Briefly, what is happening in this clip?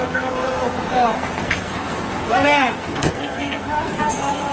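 Busy street background: running vehicle engines and traffic mixed with people's voices, steady throughout.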